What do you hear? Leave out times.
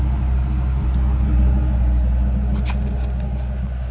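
1999 Ford F-350 Super Duty's 6.8-litre Triton V10 idling steadily.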